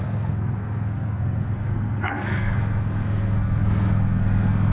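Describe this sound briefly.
A man straining with sustained effort-groans and grunts while bending a steel wrench by hand.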